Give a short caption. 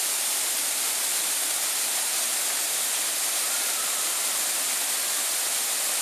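Waterfall cascading over boulders into a rock pool: a loud, steady rush of falling and churning water.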